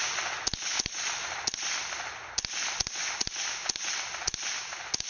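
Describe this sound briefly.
SIG .22 semi-automatic rifle emptying its magazine.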